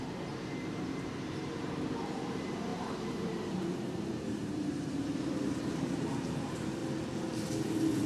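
A steady low mechanical hum made of several fixed low tones over a general background rush, growing a little louder in the second half.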